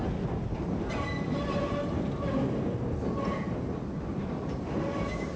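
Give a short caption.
Steady low rumble of vehicle noise.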